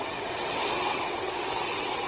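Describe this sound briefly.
Steam-hauled train with Royal Scot No. 46100 running through the station.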